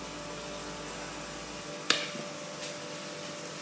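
Steady low background hum, like a fan or appliance, with a deeper rumble that stops about halfway through. A single light click just after it stops, and a fainter one a second later.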